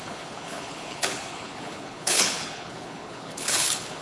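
A sheet of birchbark rustling and scraping as it is handled and bent on a wooden workbench, in three short strokes: a brief one about a second in, a longer one midway, and another near the end.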